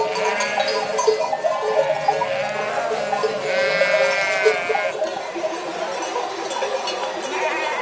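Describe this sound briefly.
A flock of sheep bleating, several wavering calls at a time.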